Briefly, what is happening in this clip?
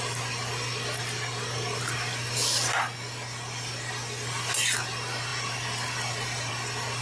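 A utensil knocking and scraping against an aluminium saucepan as freshly added spaghetti is stirred in boiling water, in scattered clinks and short scrapes.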